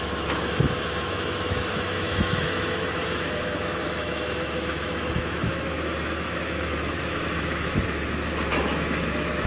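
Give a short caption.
Diesel engines of mining machinery running steadily, with scattered knocks and clanks.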